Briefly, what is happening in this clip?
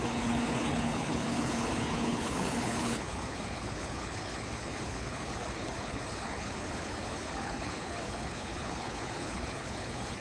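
Steady city traffic noise over a construction site.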